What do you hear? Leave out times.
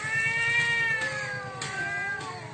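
Cats caterwauling in a face-off.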